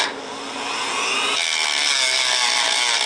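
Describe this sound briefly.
Dremel rotary tool with a small abrasive cut-off wheel lightly grinding the edge of a Briggs & Stratton engine flywheel to roughen the metal for epoxy.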